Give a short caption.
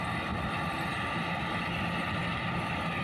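Deutz-Fahr combine harvester running as it harvests: a steady engine drone under a constant high whine from the threshing machinery. It slowly grows louder as the machine comes closer.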